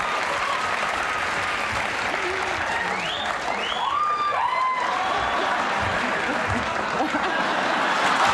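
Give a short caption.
Television studio audience applauding steadily for a long stretch, with shouts and voices over the clapping.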